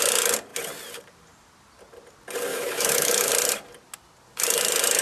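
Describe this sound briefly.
Cordless drill drilling through a metal grill burner bracket in four bursts, the first the longest, to enlarge a hole. The last run eases into a quieter, steadier spin with a high squeal from the bit on the metal.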